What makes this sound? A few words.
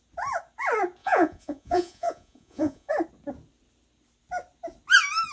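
puppy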